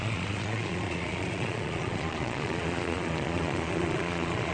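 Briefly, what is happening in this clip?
Batter-coated chicken pieces deep-frying in a wok of hot oil: a steady bubbling sizzle over a low, steady rumble.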